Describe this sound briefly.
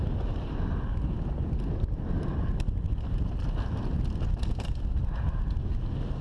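Mountain bike descending a rocky dirt trail at speed: heavy wind rush on the microphone over the rumble of the tyres on dirt and stones, with frequent small clicks and rattles from the bike.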